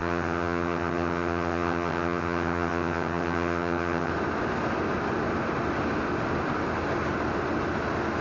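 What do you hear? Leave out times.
Combine harvester running steadily and loudly, engine and machinery with the unloading auger engaged as it pours grain into a truck.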